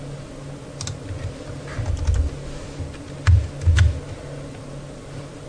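A few faint computer keyboard keystrokes, scattered and uneven, with two louder clacks about half a second apart a little past the middle.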